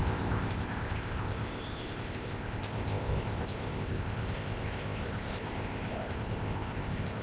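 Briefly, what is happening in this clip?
Steady hiss of wet snow falling onto a wet street and parked cars.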